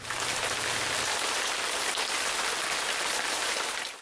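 Steady rain falling, fading in at the start and cutting off abruptly at the end.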